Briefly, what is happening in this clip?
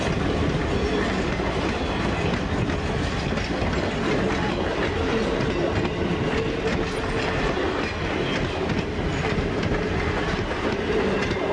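A steam excursion train's passenger coaches roll past close by, wheels clicking steadily over the rail joints.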